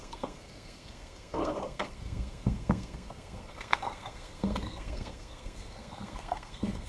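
Water lapping and slapping against a small fibreglass boat's hull in short splashes, with a few sharp knocks.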